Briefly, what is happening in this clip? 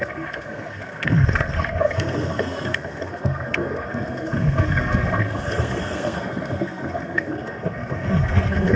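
Underwater sound of scuba divers breathing through their regulators.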